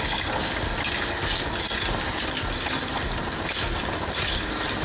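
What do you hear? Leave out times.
Washed rice being pushed with a metal spoon from a glass bowl into a pot of boiling tomato liquid.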